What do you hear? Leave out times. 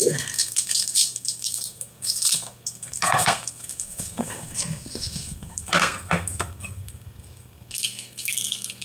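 Scissors snipping and a plastic wrapper crinkling as a tube of refrigerated cookie dough is cut open and its wrapper pulled off, with several sharp irregular clicks.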